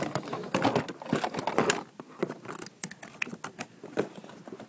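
Handling noise: a quick, irregular run of small clicks and taps from hard objects being moved and set down close to the microphone, busiest in the first two seconds and then sparser.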